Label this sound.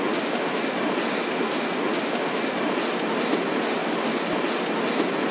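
factory machinery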